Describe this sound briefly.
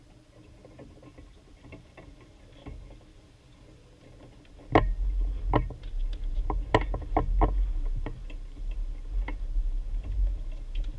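Tennis rally on a hard court: sharp pops of racket strings hitting the ball.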